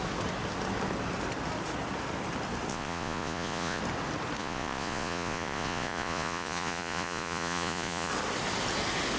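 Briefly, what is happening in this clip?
Steady street traffic noise from cars driving on a wet, slushy road.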